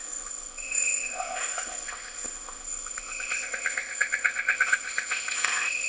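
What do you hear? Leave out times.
Night chorus of insects and frogs: a steady high-pitched insect tone with repeated pulsing trills coming and going.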